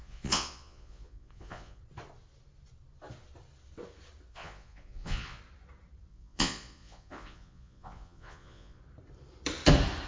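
Footsteps and light knocks on a hard floor in an empty room: soft, irregular taps about every half second to second, with two louder sharp knocks, about half a second in and about six and a half seconds in.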